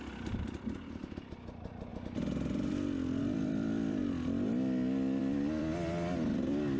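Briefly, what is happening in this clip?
2017 Husqvarna TE 250 two-stroke enduro engine ridden uphill on a rough trail.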